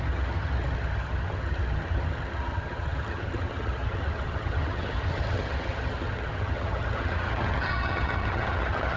cologne, heumarkt, tiefgarage
tiefgarage mittags, ein paar fahrzeuge, türen schlagen, der kassenautomat
soundmap nrw: social ambiences/ listen to the people - in & outdoor nearfield recordings